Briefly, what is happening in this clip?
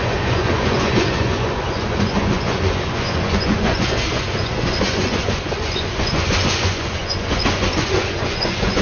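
Loaded coal hopper cars of a long freight train rolling past, their steel wheels rumbling steadily and clicking over the rail joints.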